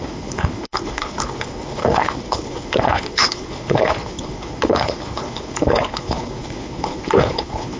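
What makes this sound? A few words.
gulping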